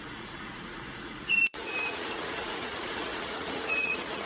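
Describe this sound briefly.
Portable induction preheat heater beeping.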